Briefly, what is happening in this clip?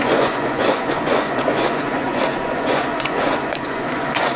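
Thin, crisp potato chips crunching as they are bitten and chewed close to the microphone: a quick, irregular run of sharp crackling crunches.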